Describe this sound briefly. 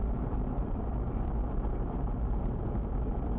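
Steady road and engine noise heard inside a car's cabin while it drives along a motorway at speed, a low, even rumble with no sudden sounds.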